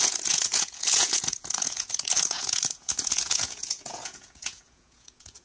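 A baseball card pack's wrapper being torn open and crinkled in the hands, a dense crackling with many sharp snaps. It thins to a few faint rustles about two and a half seconds in.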